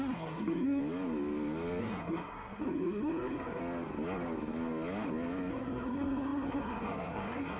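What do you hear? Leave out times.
Dirt bike engine revving up and down over and over as the rider works the throttle, with a few brief drops where the throttle is shut off.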